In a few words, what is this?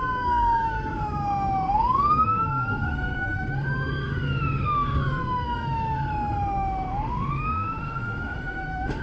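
siren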